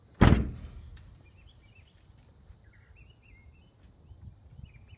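A car door shutting with one loud thud a little under half a second in, then faint birds chirping over a steady, faint high-pitched outdoor hiss.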